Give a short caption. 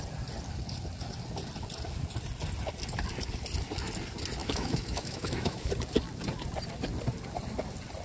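Hooves of several horses clip-clopping irregularly on the soft dirt of a show arena as they move around it, over a steady low rumble.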